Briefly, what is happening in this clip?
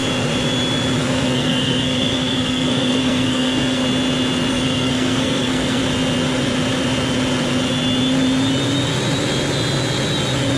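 BAC 167 Strikemaster's single Rolls-Royce Viper turbojet running at taxi power, heard from the cockpit.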